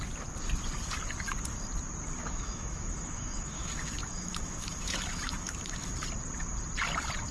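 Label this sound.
cast net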